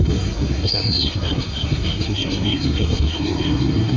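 Outdoor ambience with a steady low rumble and a low thump just after the start. A bird gives a falling whistle about a second in, then a quick run of about ten short repeated high notes.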